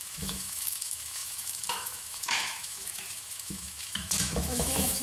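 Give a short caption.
Pieces of boiled mutton sizzling in hot oil with browned onions in a metal karahi. A slotted wooden spatula stirs them, scraping and knocking against the pan again and again.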